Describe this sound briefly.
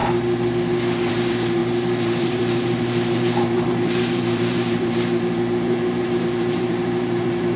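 A steady electrical hum from a running kitchen appliance or motor, broken by a few light knocks.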